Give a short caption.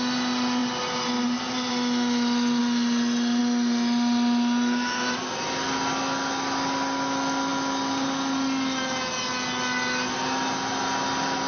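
Table-mounted router running at speed as its bit cuts along the edge of MDF panels: a steady motor whine that sags slightly in pitch as the bit takes up the cut.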